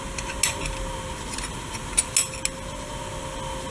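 Clear plastic fork and spoon clicking against each other as they are handled: about five sharp little clicks, the loudest a little past two seconds in.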